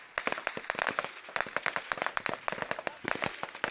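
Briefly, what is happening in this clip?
Dry grass and brush burning.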